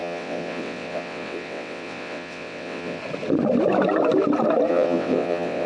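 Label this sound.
scuba bubbles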